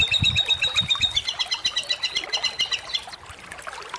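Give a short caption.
Songbird masteran (training) recording: a bird singing fast high-pitched trills and rapidly repeated chattering notes in long unbroken phrases.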